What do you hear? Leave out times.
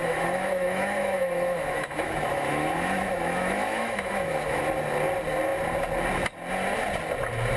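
Rallycross race car's engine heard from inside the cockpit under race load, its pitch rising and falling over and over as it accelerates, shifts and slows through the corners.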